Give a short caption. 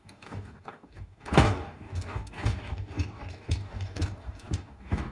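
A built-in dishwasher being pulled out of its cabinet opening.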